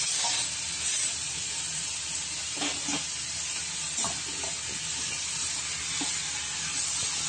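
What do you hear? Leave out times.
Finely chopped vegetables sizzling steadily in oil in a kadai while a steel spoon stirs them, scraping and clinking against the pan now and then.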